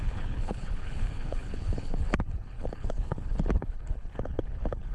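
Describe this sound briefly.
Wind buffeting an action camera's microphone on a moving mountain bike, with the tyres running on a dirt road and frequent short knocks and rattles from the bike over the bumps.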